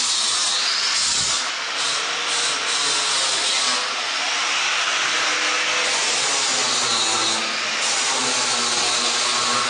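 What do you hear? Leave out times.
Angle grinder with a blending disc grinding rust off steel down to bare metal, ready for welding. Its high whine dips and recovers several times as it is pressed into the work.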